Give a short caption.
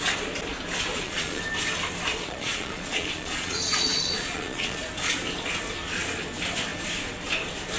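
Hand-milking a cow into a steel bucket.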